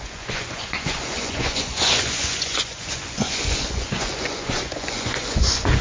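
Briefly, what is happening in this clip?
Footsteps and clothing rustle as a person walks across artificial putting turf, with a few soft low thuds.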